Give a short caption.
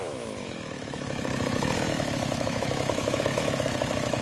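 Stihl MS381 two-stroke chainsaw cutting into a tree trunk, its engine pitch rising and falling under load.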